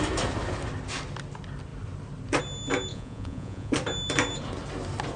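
Clicks and knocks inside a small lift car, then two short high beeps about a second and a half apart, each with a click, as call buttons on the Orona lift's car panel are pressed.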